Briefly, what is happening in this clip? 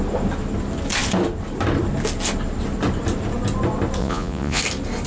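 Eating noises: a scatter of short, sharp crunches and clicks as crisp fuchka shells are bitten and food is handled.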